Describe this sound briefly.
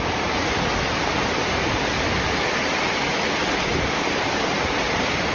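Heavy rain falling, a steady, even hiss.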